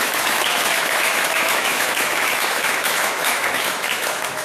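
Audience applauding: dense, many-handed clapping that holds steady and begins to thin out near the end.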